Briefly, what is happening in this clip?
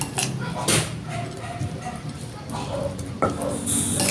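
A metal spoon clinking and scraping against ceramic dishes while scooping lumpia filling onto a wrapper: a handful of light clicks spread through.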